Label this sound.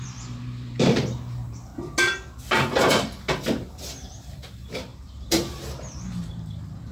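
cats eating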